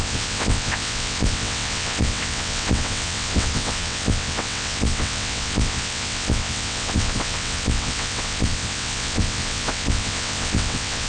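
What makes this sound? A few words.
heartbeat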